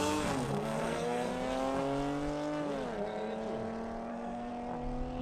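Supercharged Audi S4 and Mercedes CLA 45 AMG accelerating flat out from a drag-race launch. The engine note climbs, drops sharply at an upshift about half a second in, climbs again, drops at another upshift about three seconds in, then keeps rising.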